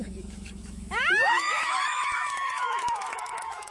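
A long, high-pitched scream of surprise, starting about a second in, rising sharply, then held and slowly sinking, with other voices crying out with it. Short sharp claps join in from about two seconds on.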